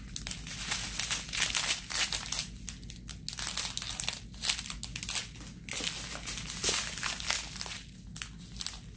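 Strips of small plastic drill bags crinkling and crackling as they are handled and unrolled, with irregular crackles throughout.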